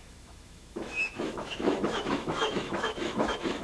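Foot pump pushing air through a corrugated hose into an inflatable kayak seat: a run of breathy whooshes that starts about a second in, as the seat is pumped up firm.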